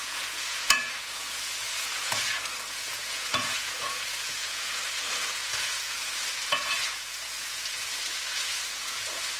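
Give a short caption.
Noodles, peppers and onion sizzling steadily as they are stir-fried in a wok.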